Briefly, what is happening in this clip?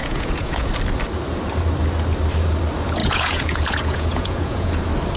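Water sloshing at a river's edge.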